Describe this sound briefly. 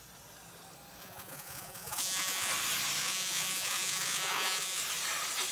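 Compressed-air siphon spray gun hissing as it blasts cleaning solvent onto CVT transmission parts to wash out the sludge. It comes in loud bursts.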